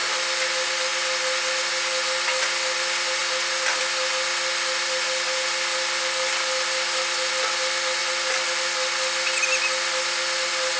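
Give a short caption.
Boom-truck crane's engine and hydraulic pump running at a steady whine while it hoists the dump out of a dirt pan.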